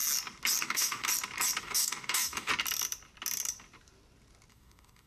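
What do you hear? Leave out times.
GearWrench gimbal ratchet clicking as it tightens the nut on the amplifier power wire's terminal at the battery fuse block.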